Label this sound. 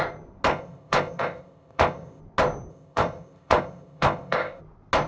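hammer on anvil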